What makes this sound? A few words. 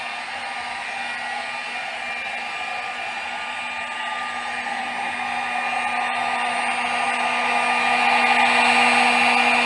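hair dryer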